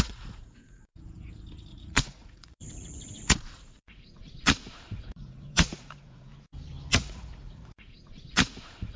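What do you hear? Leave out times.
A string of sharp snaps from a homemade rubber-band-powered fishing spear (tiksay) being shot at fish.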